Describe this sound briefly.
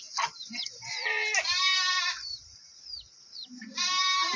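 Goats bleating: about four quavering calls, with light clicks and rustles in between.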